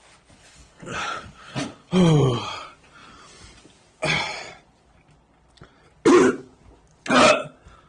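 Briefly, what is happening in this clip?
A man groaning, gasping and coughing in a string of short bursts.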